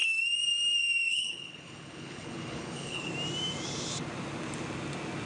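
Black Cat Superior Sea Weed ground fountain firework spraying sparks with a steady hiss. A loud, shrill whistle at one steady pitch cuts in right away and lasts about a second and a half, and a second, fainter whistle follows about two and a half seconds in.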